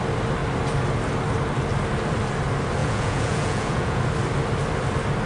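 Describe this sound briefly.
Steady rumble of a cruise ship under way, its engines and propeller wash churning the water, with a constant low hum and a fainter higher tone running in it.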